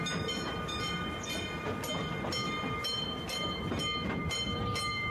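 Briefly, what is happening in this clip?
Narrow-gauge train rolling along, heard from its open passenger car: wheels clicking over rail joints over a steady rumble, with a steady high-pitched wheel squeal held through most of it.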